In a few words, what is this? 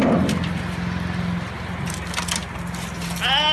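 goat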